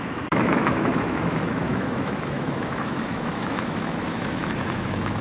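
City street traffic: a steady hiss of tyres and engines from cars on the road, with a car driving past close by near the end. The noise jumps louder abruptly about half a second in.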